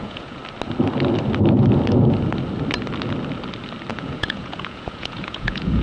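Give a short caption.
Steady rain and sleet falling.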